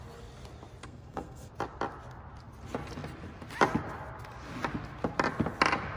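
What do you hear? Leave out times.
Nylon harness webbing being threaded and pulled through the slots of a strap clip: scattered clicks and knocks of the clip and hardware on a wooden table.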